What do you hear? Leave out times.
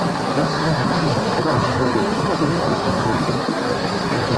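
Avro RJ's Honeywell LF507 turbofan starting: a steady whine.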